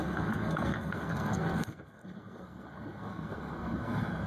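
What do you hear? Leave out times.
Boat engine idling under steady wind and deck noise, with a few light clicks.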